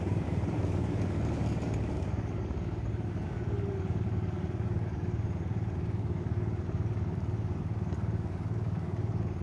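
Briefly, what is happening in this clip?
Small garden tractor engine running steadily under load while the tractor pulls on a chain hitched to a plow.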